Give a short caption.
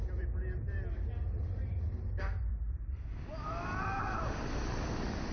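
Slingshot reverse-bungee ride launching.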